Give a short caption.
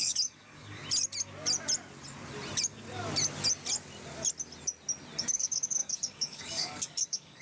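A flock of Fischer's lovebirds chattering: a dense jumble of sharp, high chirps and shrill calls.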